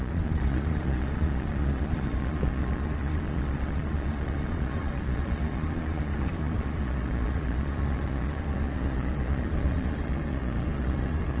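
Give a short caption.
JK 590 crawler drill rig boring with a 5-inch down-the-hole air hammer and 152 mm bit: the rig's engine runs steadily under a dense, rapid rattle from the drill string.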